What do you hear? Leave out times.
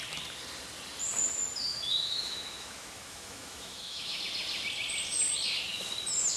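Songbirds singing in woodland: repeated trilled phrases, with a few short high whistled notes.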